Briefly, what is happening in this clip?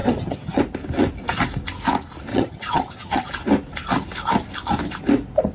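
Hard ice cubes crunched and cracked close to the microphone.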